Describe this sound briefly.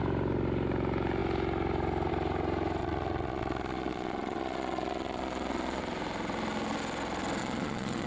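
Bell Boeing MV-22B Osprey tiltrotor in helicopter mode on a low landing approach: the loud, steady sound of its two proprotors and turboshaft engines.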